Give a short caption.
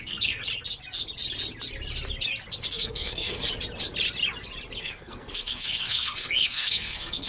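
A large flock of budgerigars chattering, with many overlapping high chirps and warbles at once.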